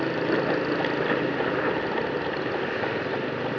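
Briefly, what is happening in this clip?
Motor scooter riding along a street: its engine running steadily under road and traffic noise.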